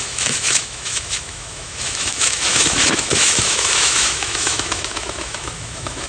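A pigeon's wings flapping and clapping, with dry leaves crackling and rustling as a puppy and a man scramble through them. A run of sharp claps about two and a half seconds in is the loudest part.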